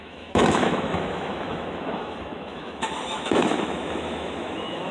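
Aerial firework shells bursting: a loud bang about half a second in that trails off into a rolling echo, then two more bangs close together about three seconds later.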